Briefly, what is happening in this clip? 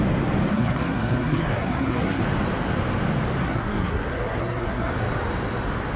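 City street traffic.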